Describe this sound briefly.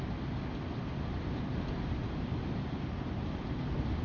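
Steady driving noise inside the cab of a DAF XG+ truck at motorway speed: engine drone and tyre-on-road rumble, with a steady low hum running through it.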